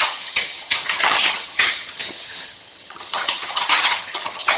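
Irregular knocks and clatter of toys being handled on a hard tile floor, with a quieter gap about halfway through.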